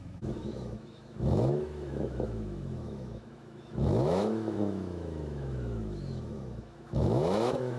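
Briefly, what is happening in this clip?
2006 Nissan Pathfinder's 4.0-litre V6 exhaust through a Flowmaster Super 44 muffler, welded in place of the stock muffler, revved again and again from idle. There are about eight sharp blips, each rising quickly and sinking back to idle.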